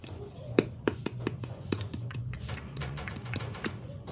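Handling noise from hands: an irregular run of about a dozen light, sharp taps and clicks, with the loudest near the start.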